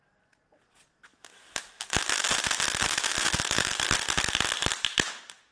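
A chatar patar crackling firecracker going off. A few scattered pops come about a second in, then a dense, rapid run of cracks over a hiss lasts about three and a half seconds and stops abruptly near the end.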